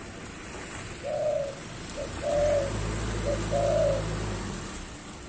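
Caged dove cooing in peak breeding condition: three low coos about a second apart, with short notes between them. A low steady hum runs under the later coos for about two seconds.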